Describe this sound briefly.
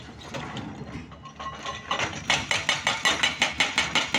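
Heavy diesel machinery running steadily, with stretches of rapid, rhythmic mechanical clattering and knocking.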